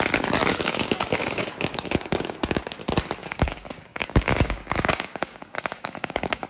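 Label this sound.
firecracker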